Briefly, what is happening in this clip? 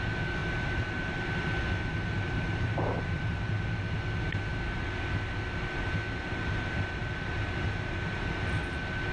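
Cockpit noise of an Embraer Phenom 300 jet taxiing onto the runway: a steady low rumble from its two turbofan engines at taxi power, with a steady high whine.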